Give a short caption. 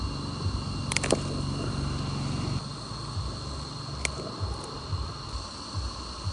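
Insects calling outdoors: a steady, high, unbroken trill throughout.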